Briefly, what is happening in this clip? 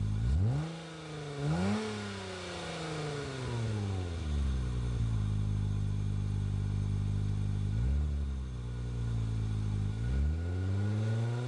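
2005 Hyundai Tiburon GT's 2.7-litre V6 through a Borla cat-back exhaust, revved repeatedly while standing, the engine not yet fully warm.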